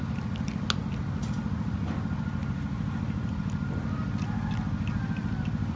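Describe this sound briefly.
A cat crunching dry kibble, with irregular sharp crunches throughout, over a steady low hum.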